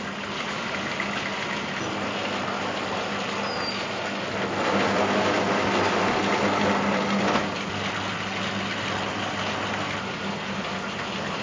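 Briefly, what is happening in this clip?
Electric dough sheeter running.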